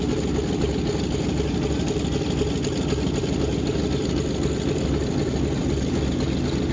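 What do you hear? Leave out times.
A Mitsubishi A6M Zero fighter's radial engine running at low taxiing power, its propeller turning, with a steady, throbbing rumble.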